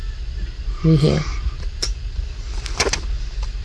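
A few short kissing smacks on a kitten's fur, spaced out over a few seconds, over a faint steady low hum.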